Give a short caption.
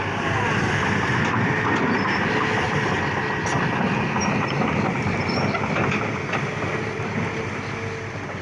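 Kobelco SK200-8 hydraulic excavator working: its diesel engine and hydraulics run steadily.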